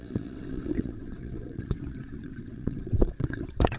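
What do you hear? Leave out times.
Underwater sound as heard through a camera's waterproof housing: a low rush of water with scattered sharp clicks and knocks.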